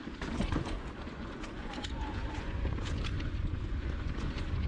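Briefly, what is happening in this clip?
Wind rumbling on an action camera's microphone, mixed with tyre noise and repeated rattling knocks from an electric mountain bike riding a rough trail.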